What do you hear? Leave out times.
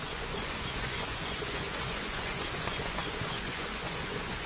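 Steady rain falling, an even continuous hiss with no let-up.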